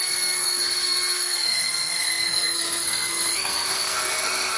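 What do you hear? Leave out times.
Electric car polishing machine running steadily with a foam buffing pad on the paint, a constant motor whine.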